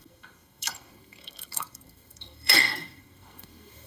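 A few faint drips as the last water runs from a glass measuring cup into a stainless steel saucepan, then a single sharp clink with a brief ring about two and a half seconds in as the cup is set down.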